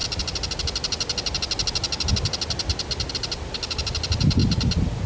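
Bull-headed shrike giving its rapid chattering call, a fast run of repeated high notes: one long bout of about four seconds, a brief break, then a shorter bout ending about four and a half seconds in. Low rumbling noise grows louder over the last second and a half.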